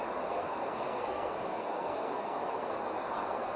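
Steady rushing of water pouring over a low concrete spillway into churning water below.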